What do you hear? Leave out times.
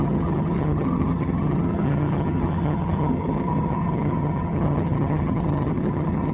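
On-board sound of a sprint car's V8 engine at racing speed on a dirt oval, loud and continuous, its pitch rising and dipping as the throttle comes on and off through the turns. The engines of the sprint cars running alongside are mixed in.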